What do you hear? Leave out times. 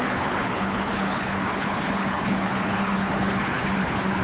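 Comeng electric train pulling into a station.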